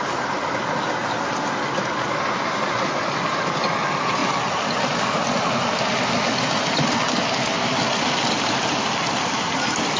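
Radio-controlled scale trucks driving in a convoy: a steady mechanical running noise with a few light clicks, one in the middle and several near the end.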